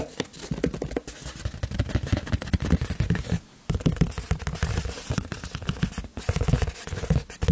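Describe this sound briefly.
A sheet of paper handled and scratched by fingers.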